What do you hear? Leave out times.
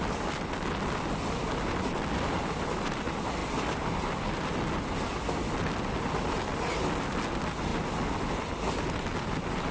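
Steady road and wind noise from a moving vehicle, with wind rushing over the microphone.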